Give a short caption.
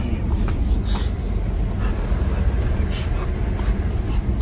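Steady low road rumble inside a moving car's cabin.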